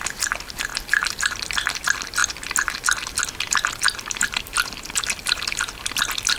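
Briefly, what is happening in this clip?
Small maltipoo dog crunching and chewing dry food from a plastic bowl, with sharp irregular crunches.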